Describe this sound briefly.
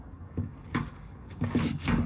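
Plastic drain pipe and fittings being handled and pushed into place: irregular knocks, clicks and scraping, busiest through the first two-thirds. A faint low hum follows, after the handling eases off.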